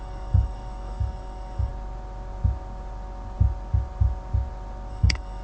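Steady electrical hum in the recording, with a series of soft low thumps and one sharp click a little after five seconds in.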